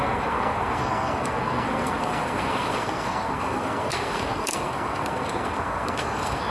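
Outdoor ambience: a steady background hiss with a few faint bird chirps and several small sharp clicks. A low hum rises near the end.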